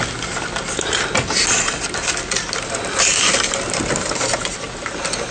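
Scattered light clicks and rustling as a circuit board and its bundle of wires are handled and tilted inside a tube tester's chassis, with a sharper click about one and a half seconds in.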